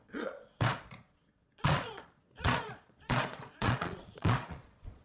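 Mallet blows on a tabletop pile of plastic action figures and toy trucks: a string of about six hard thunks at an uneven pace, with a short pause after the second one.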